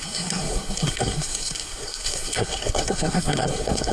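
Underwater handling noise as gloved hands and a knife clean freshly speared red mullet: a steady scatter of small clicks and crackles with low knocks and rubbing, busier in the second half.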